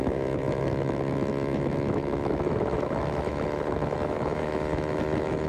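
Motorcycle engines running steadily at road speed, a continuous engine drone that cuts off abruptly just before the end.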